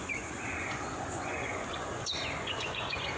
Baie de Pehdé, île de Maré, Nouvelle-Calédonie - Paysage sonore de Maré
Mercredi 11 mars 2020, île de Maré, Nouvelle-Calédonie. Profitons du confinement pour fermer les yeux et ouvrir les oreilles. On commence par le ressac des vagues sur les récifs coralliens de la baie de Péhdé. Puis l'on remonte vers la plage de Nalé par le chemin de brousse. Rapidement faire halte et écouter le crépitement, non pas d'un feu, mais celui des feuilles d'arbres arrosées par la récente pluie. Parmi les chants d'oiseaux se détache celui (a)typique du Polochion moine. Enfin surgissement des cigales avant de repartir vers la côte et la proximité de la route, entre Tadine et Wabao.